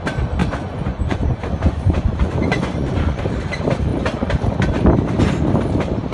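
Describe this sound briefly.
Narrow-gauge passenger train running, with a steady rumble and rapid clicking and clacking of wheels on the rails.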